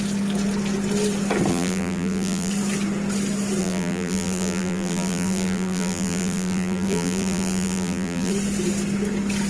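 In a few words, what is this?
running water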